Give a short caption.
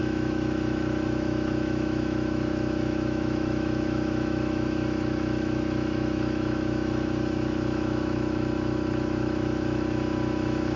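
McGraw 21-gallon oil-free air compressor running with a steady hum.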